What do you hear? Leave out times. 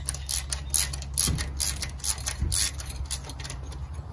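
Small metal clinks of nuts and bolts being handled on a sickle bar mower's cutter bar.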